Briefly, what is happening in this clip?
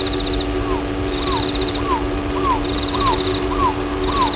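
Night animal chorus: a steady drone under a pulsing high trill.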